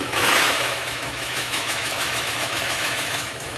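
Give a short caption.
Dry elbow macaroni being poured out, a loose rattling clatter of hard pasta pieces that swells and eases in uneven spurts.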